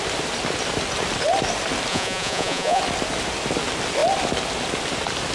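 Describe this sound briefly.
Steady watery hiss.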